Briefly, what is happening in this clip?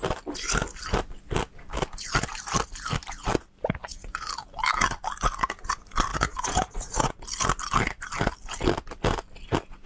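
Ice cubes being bitten and chewed close to a lapel microphone.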